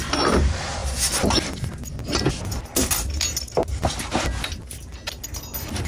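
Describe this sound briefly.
Light metal clinks and taps of bolts and the drive shaft flange being handled as the bolts are threaded by hand into the rear pinion flange.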